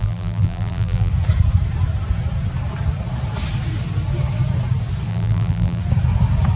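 Outdoor ambience: insects drone steadily at a high pitch over a constant low rumble, with a few faint clicks.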